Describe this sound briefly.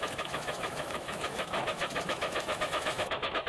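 Double-headed miniature steam train running, heard from an open passenger carriage: a fast, even rhythmic beat of the locomotives and wheels on the track.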